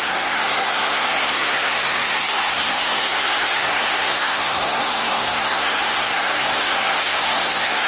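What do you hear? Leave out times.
Hanta Systems automatic carpet washing machine at work: water jets spraying onto a rug under rotating scrub brushes, a steady rushing hiss with a faint steady hum from the machine.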